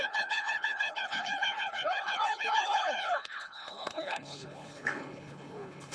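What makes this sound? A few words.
cheering spectator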